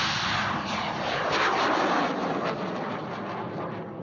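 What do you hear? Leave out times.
A bang fai saen, a large Thai black-powder festival rocket, roaring in flight just after launch. The loud, steady rush of its motor slowly fades as it climbs away.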